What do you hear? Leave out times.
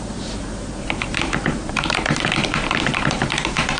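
Typing on a Tofu65 custom mechanical keyboard built with lubed Yellow Milky switches on an aluminium plate, Staebies stabilizers and a microfiber cloth in place of case foam to cut rattle: dense runs of keystroke clacks broken by short pauses.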